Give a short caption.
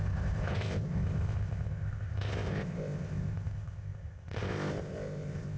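Harley-Davidson FXDR 114's Milwaukee-Eight 114 V-twin revved through a baffled exhaust.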